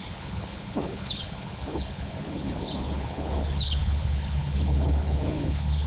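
Several faint, short, high-pitched chirps from a small animal, each falling in pitch, about a second apart, over a low steady hum that comes in about halfway.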